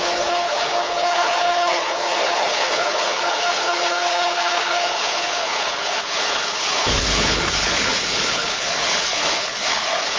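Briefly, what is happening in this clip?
Prestige Deluxe aluminium pressure cooker hissing steadily as steam escapes under its weight, with faint whistling tones in the first part.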